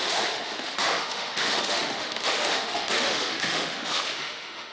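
A string of sharp, loud bangs in quick succession, roughly one every half second to second, each ringing out with echo, dying away toward the end.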